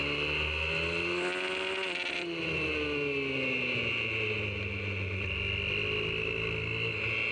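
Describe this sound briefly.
Single-cylinder engine of a YCF 125cc four-stroke pit bike, recorded on board under hard riding. Its pitch repeatedly climbs under acceleration and falls back, with a few sudden drops at gear changes.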